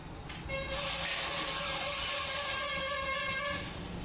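A vehicle horn sounding in one long, steady blast of about three seconds, starting less than a second in.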